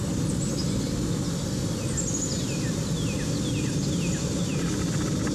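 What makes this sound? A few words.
bird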